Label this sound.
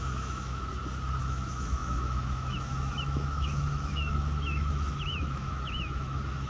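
engine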